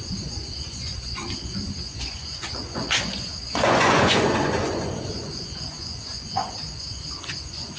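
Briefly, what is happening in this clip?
Crickets chirping steadily in a fast, even pulse.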